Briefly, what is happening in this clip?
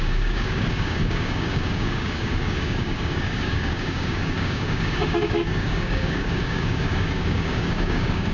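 Steady engine and road rumble of a vehicle moving through traffic behind heavy container trucks.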